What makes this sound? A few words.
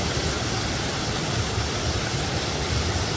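waterfall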